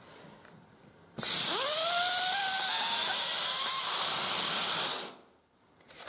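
pro clima Aerofix compressed-air spray gun spraying liquid sealant for about four seconds: a loud, steady hiss with a whistling tone that slides up as the spray starts, then holds. It is running at full flow from a freshly loaded foil pack.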